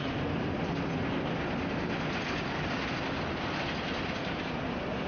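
Jet noise from a Boeing 737-300's CFM56 engines as it passes overhead: a steady, broad rumble that slowly fades.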